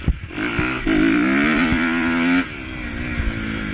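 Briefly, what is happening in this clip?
Motocross bike engine revving hard and falling off again and again as the rider works the throttle and gears around a dirt track.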